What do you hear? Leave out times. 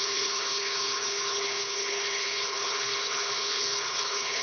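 A four-inch (100 mm) angle grinder with an abrasive cutting disc cutting through 3 mm steel plate. Its steady motor whine runs under a harsh hiss from the disc grinding the steel, and the pitch shifts a little as the cut goes on. Awfully noisy: a racket.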